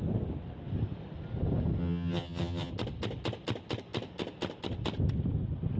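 Air rifle fired in a rapid string, about fifteen sharp shots at roughly five a second, starting about two seconds in and stopping after about three seconds. Wind rumbles on the microphone throughout.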